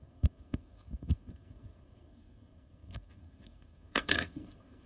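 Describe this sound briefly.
Small metal scissors snipping through cotton wick.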